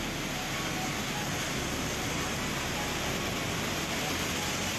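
Rough storm sea: heavy surf churning and breaking along the shore, a steady rush of noise that grows a little louder toward the end.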